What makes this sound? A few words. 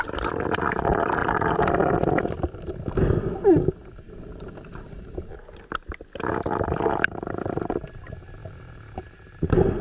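underwater water noise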